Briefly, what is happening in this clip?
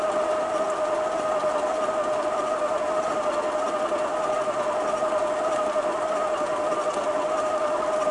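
A steady machine whine, one held tone with an overtone, from a small motor.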